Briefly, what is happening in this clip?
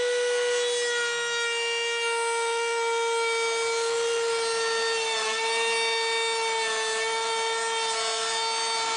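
Compact trim router with a flush-trim bit running at full speed, a steady high whine with cutting noise as it trims the edge of a cherry tabletop.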